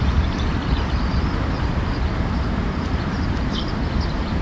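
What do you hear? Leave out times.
Outdoor ambience: a steady low rumble with scattered faint, short high chirps.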